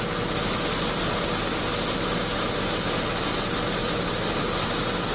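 Infiniti Q50's VR30DDTT twin-turbo V6 idling steadily, heard from inside the cabin under the even hiss of the climate-control fan.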